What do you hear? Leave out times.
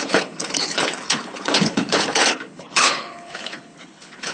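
Metal clicks, clinks and rattles of pliers working the coil burner elements and hardware of an old electric stove, in irregular bursts.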